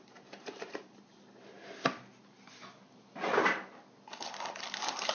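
Hands handling a white cardboard trading-card hobby box: a few light taps and clicks, a short cardboard scrape a little past halfway as the box insert is slid and lifted out, then steady rustling and crinkling of the card packaging near the end.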